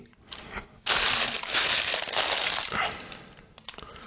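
Clear plastic packaging bag crinkling as it is handled, starting suddenly about a second in and lasting about two seconds.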